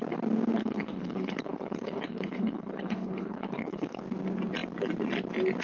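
Steady engine and road noise inside an autocross car at speed, with many short sharp clicks and crackles over it.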